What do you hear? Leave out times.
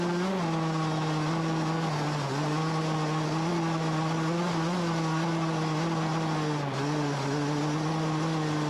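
Racing lawnmower's motorbike engine running hard at high revs, heard onboard. It holds a steady note with brief dips in revs.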